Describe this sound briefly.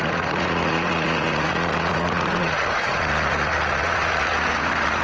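Suzuki V-Strom 650's V-twin engine running at steady road speed.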